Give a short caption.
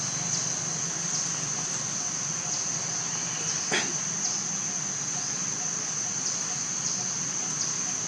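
Steady high-pitched insect drone.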